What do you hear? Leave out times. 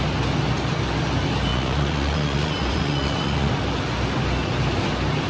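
Steady mechanical hum and whir of bakery machinery, a dough sheeter's rollers and conveyor belt running.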